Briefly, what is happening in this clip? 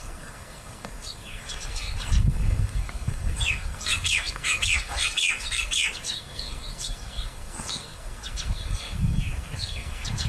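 Birds chirping around a farmyard, in several bursts of rapid, high chatter, with occasional low rumbles in between.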